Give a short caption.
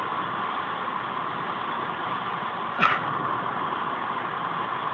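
Steady engine and tyre noise from inside a car cruising on a highway at about 75–85 km/h. Brief rushing swells come as oncoming trucks and cars pass, several times.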